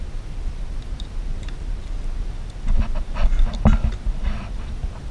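Cooked blue swimmer crab being cleaned by hand: soft crackles and clicks as the gills are pulled away and bits of shell snap, with a sharper crack just before four seconds in.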